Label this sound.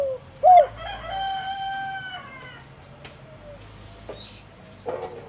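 dove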